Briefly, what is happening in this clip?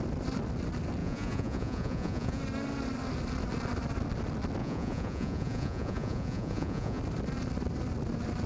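Traxxas Aton quadcopter's electric motors and propellers running in a hover, heard close up from the camera it carries: a steady buzzing drone over a rush of prop wash. The pitch wavers slightly as the throttle is adjusted.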